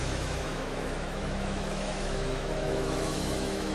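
A large congregation praying aloud all at once, heard as a steady, diffuse murmur of many voices with no single voice standing out, and faint held tones underneath.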